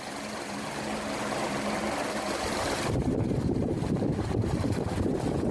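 Electric pedestal fan running close up: a steady motor hum under a rush of moving air. About three seconds in, it turns into a rougher, louder low rumble as fan air buffets the microphone.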